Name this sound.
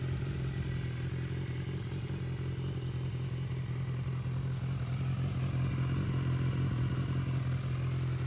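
motorcycle engine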